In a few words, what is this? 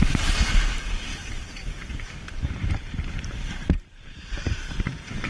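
skis on snow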